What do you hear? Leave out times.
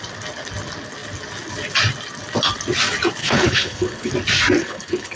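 Kangkong cooking in its adobo-style sauce in a pan: a faint bubbling simmer.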